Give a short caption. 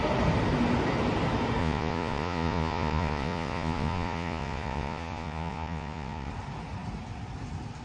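Hyundai Rotem EMU900 electric multiple unit accelerating away from a station platform: its traction motors whine in several rising tones over the rumble of wheels on rail.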